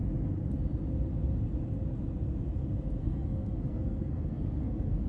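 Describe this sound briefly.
Airplane in flight on its approach to land: a steady low rumble of engines and airflow, with a faint steady hum above it.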